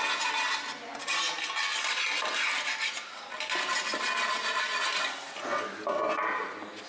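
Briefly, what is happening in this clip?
Brake cleaner sprayed from an aerosol can into a Saab B204 engine's removed oil sump.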